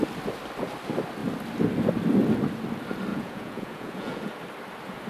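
Wind rumbling on an outdoor microphone, with a few faint knocks and a louder gust about one and a half seconds in.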